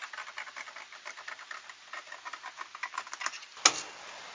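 Tailor's shears snipping in short cuts through cotton shirt fabric while an armhole curve is trimmed, a quick run of faint clicks and crunches. A sharper click comes a little before the end.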